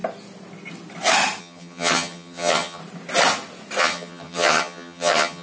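Hand-lever vegetable cutter's high-carbon steel blade chopping through several carrots at once onto a cutting board. It makes a steady run of about eight chops, roughly three every two seconds, starting about a second in.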